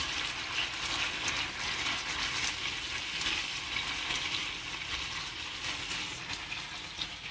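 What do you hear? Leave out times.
Marinated beef bulgogi sizzling and crackling in a hot grill pan as it is turned with tongs.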